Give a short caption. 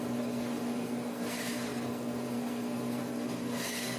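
A woman's breathing while she works through a plank exercise.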